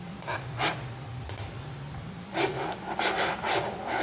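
Two faint, sharp computer mouse clicks about a second apart, then a few softer, fainter sounds near the end.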